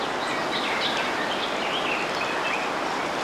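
River water flowing steadily, with a small bird chirping faintly in short calls through the middle.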